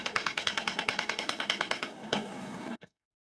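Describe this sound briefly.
Kitchen knife slicing a cucumber thinly on a wooden cutting board.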